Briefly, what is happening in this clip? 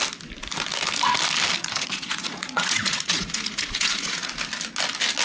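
Plastic bags and packaging crinkling and rustling in quick, irregular bursts, with light clicks of gear being handled and unpacked.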